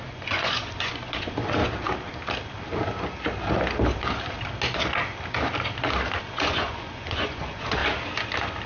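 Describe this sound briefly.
A cooking utensil stirring a thickening flour batter in an aluminium pot.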